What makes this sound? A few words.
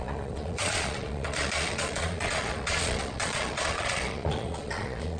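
power plug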